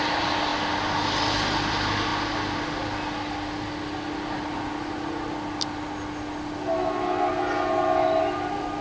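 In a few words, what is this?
rumble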